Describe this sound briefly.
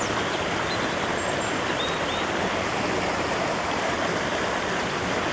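Steady rushing outdoor noise like running water.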